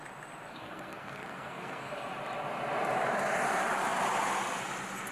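A vehicle passing by: its tyre and engine noise swells, peaks about halfway through, and fades away. A couple of sharp clicks come near the end.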